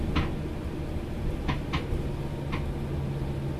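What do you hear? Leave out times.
Mercedes-Benz Citaro facelift LE city bus engine idling steadily while the bus stands, with scattered sharp clicks over the hum.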